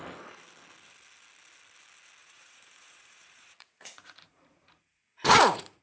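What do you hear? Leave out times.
Gas torch flame hissing steadily while it heats a steel differential carrier to loosen a bearing inner race.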